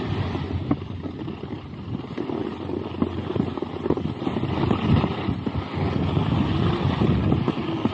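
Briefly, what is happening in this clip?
Skis sliding and scraping over packed snow, with wind buffeting the microphone.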